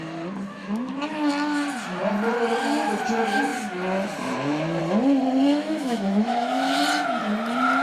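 Drift car engine revving up and down over and over as the car slides, with tyre screech throughout.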